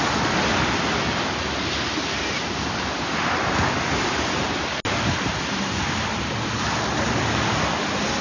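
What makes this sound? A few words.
ocean waves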